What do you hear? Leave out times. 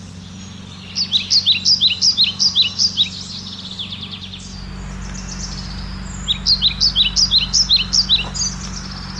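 A songbird singing.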